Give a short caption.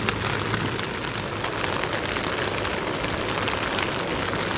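Steady rushing of a gas camping stove burner heating a pot, mixed with rain pattering on the nylon tent.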